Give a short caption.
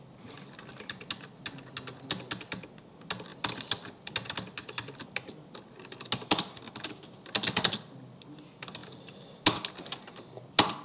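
Typing on a computer keyboard: irregular runs of quick keystrokes broken by short pauses, with a few louder single key strikes.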